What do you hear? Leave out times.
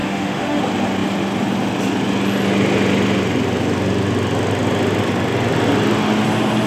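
Restored 1939 Emerson 77646-AG desk fan running steadily: a low electric motor hum under the rush of air from the spinning blades.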